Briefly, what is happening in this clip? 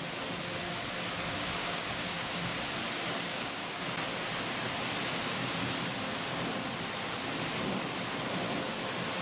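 Heavy rain falling steadily on leafy trees, an even, dense hiss with no breaks.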